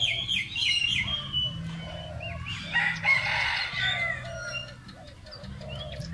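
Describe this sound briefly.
Several birds calling at once: a high chirp repeated over and over.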